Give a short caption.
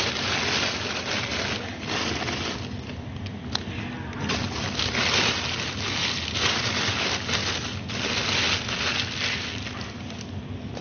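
Water boiling hard in a stainless steel pot full of pineapple peels.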